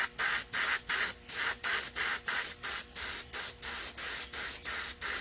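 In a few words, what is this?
spray paint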